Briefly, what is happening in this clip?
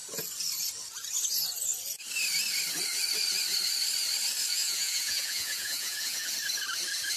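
Electric motors and geared drivetrains of radio-controlled scale crawler trucks whining under load as they crawl through snow.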